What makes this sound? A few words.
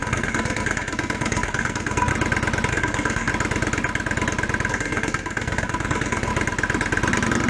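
motorcycle exhaust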